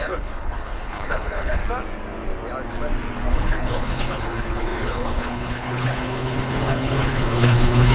Silverstone Circuit, Towcester, UK - british motorcycle grand prix 2022 ... moto three
british motorcycle grand prix 2022 ... moto three free practice two ... zoom h4n pro integral mics ... on mini tripod ...